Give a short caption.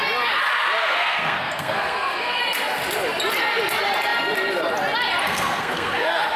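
Volleyball rally on a hardwood gym court: the ball struck several times with sharp smacks, sneakers squeaking on the floor, and voices calling out in the large hall.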